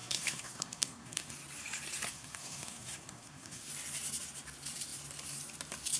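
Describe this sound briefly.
Hands handling a paper instruction leaflet and light cardboard-and-plastic packaging: scattered bursts of paper rustling and crinkling with small clicks and taps.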